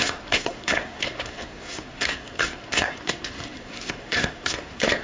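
A deck of tarot cards being shuffled by hand: a quick, irregular run of crisp card snaps that stops shortly before the end.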